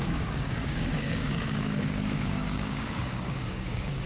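Gasoline UAZ engine of a tracked UAZ Bukhanka (ZVM Usola) running steadily as the vehicle drives.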